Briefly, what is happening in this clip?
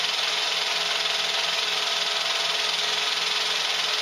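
Pathescope 200B 9.5mm film projector running at a steady pace: an even mechanical whirr and rattle of the motor and film transport, unchanging throughout.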